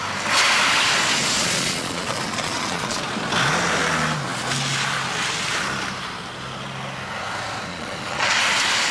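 Off-road 4x4 vehicles driving through deep snow close by: engines working under load, with revs rising once about three seconds in, and loud rushing surges of snow thrown up by the tyres. The sound cuts off abruptly just before the end.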